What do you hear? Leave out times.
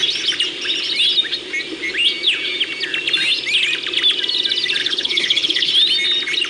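A chorus of many birds singing at once: dense, overlapping chirps and rapid trills, with a steady low drone underneath.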